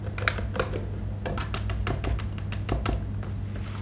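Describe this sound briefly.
Kitchen prep sounds: scattered clinks, taps and rustles of utensils and packaging while ingredients are handled.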